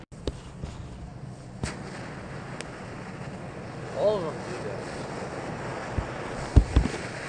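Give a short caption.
Ground fountain firework spraying sparks.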